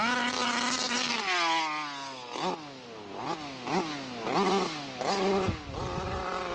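Taylor RC 55cc two-stroke engine of a Losi 5ive-T 2.0 RC truck revving. It holds high for about a second and a half and falls away. Then it is blipped up and down several times in quick succession before settling to a steadier, lower speed.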